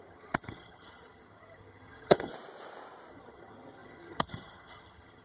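Aerial firework shells going off: three sharp bangs about two seconds apart, the middle one the loudest, with another starting right at the end.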